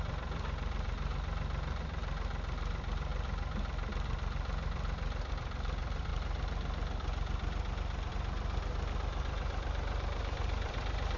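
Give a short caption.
1970 Ford 3000 tractor's three-cylinder diesel engine running steadily.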